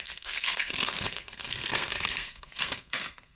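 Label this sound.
card pack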